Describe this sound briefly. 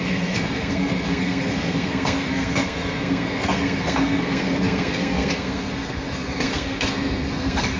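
A train moving along the track, its wheels clicking over the rail joints, over a steady low hum.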